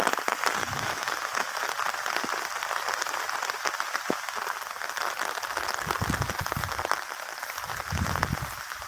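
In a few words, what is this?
ambient noise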